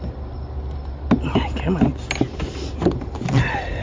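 The plastic air filter box and its clips being handled and pushed into place: a few light clicks and knocks over a steady low hum.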